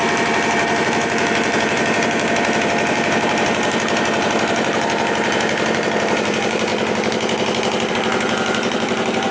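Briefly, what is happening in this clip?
A boat engine running steadily with a low hum, slowly growing fainter, with a few faint clicks.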